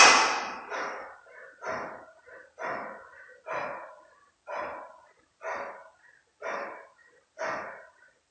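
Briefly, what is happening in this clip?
A kettlebell lifter breathing hard while holding two 32 kg kettlebells in the rack position between long-cycle reps.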